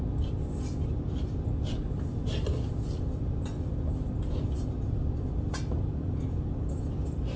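Hands kneading bread dough in a metal mixing bowl: repeated soft scuffs and pats of the dough against the bowl, with one sharper knock of the bowl about two and a half seconds in.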